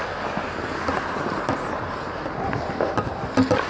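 Ice hockey play around the net: skates scraping and carving the ice, with sharp clacks of sticks and puck. The clacks come singly at first, then several in quick succession near the end.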